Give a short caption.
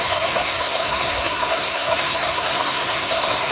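Prusa Mini 3D printer printing, faint: the stepper motors whine as the print head moves, over a steady high hum.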